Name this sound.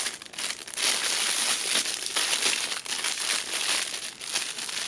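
plastic bag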